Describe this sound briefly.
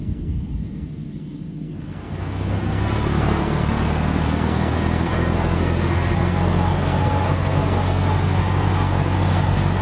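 John Deere 1030's three-cylinder diesel working steadily with a PZ-Zweegers mower in the grass.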